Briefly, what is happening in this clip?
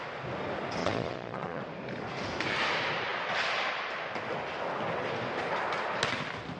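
Skateboard wheels rolling and rumbling over the ramps of an indoor skatepark, with sharp clacks and thumps of boards hitting the ramp surfaces.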